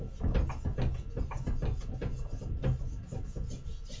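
Paintbrush scrubbing oil paint onto canvas in quick, short strokes, several a second: a dry rubbing rasp of bristles against the weave.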